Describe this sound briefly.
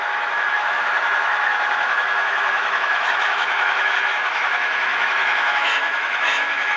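Model train running on the layout: the hum and rail noise of a coal train of empty hoppers led by Clinchfield F-unit diesel locomotive models, growing louder as it approaches.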